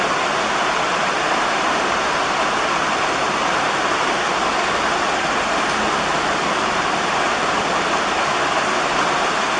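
Steady, even hiss with no distinct events; no chirps or pecking stand out above it.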